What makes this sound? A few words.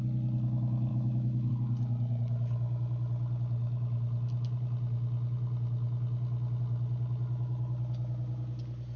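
car exhaust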